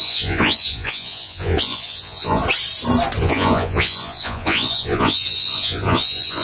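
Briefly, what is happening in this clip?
Newborn piglet squealing loudly in a rapid string of short, high-pitched cries while it is held for tail docking and its iron injection: the distress squeal of a handled piglet.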